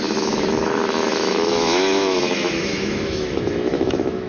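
Motocross bike engine running as it is ridden over a grass course, its pitch rising and falling with the throttle, with a rise about two seconds in.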